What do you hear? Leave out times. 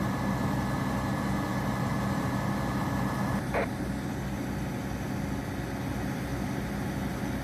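Emergency vehicles' engines idling in a steady low drone.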